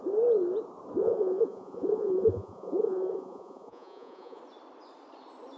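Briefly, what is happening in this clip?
Stock dove cooing.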